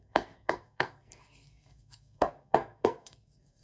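Tarot deck being shuffled by hand: six sharp card slaps in two sets of three, about a third of a second apart.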